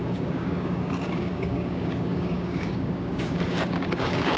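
Steady low background hum with a faint constant tone, and from about three and a half seconds in, a run of clicks and scrapes from styrofoam takeout containers being handled on a table.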